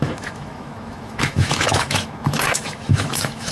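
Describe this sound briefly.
Glossy pink slime being pressed and stretched by hand, giving sharp pops and clicks, some single and some in quick runs of several.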